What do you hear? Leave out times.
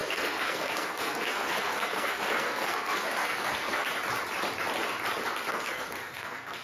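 Audience applauding.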